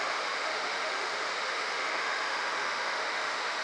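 Loud, steady engine and wind noise of a microlight aircraft in flight, raised because the aircraft has sped up.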